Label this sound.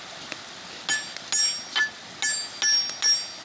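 strikes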